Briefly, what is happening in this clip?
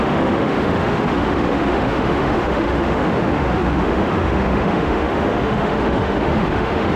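Steady rush of fast-flowing water from a snowmelt-fed stream.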